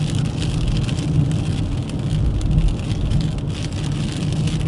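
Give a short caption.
Dacia Duster 1.3 TCe 4x4 driving on a road: steady tyre and road noise over a low rumble.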